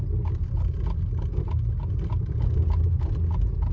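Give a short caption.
Horse pulling an Amish buggy, its hooves clip-clopping at a steady trot on a paved road, heard from inside the buggy. Under the hoofbeats the buggy's wheels rumble low and steady.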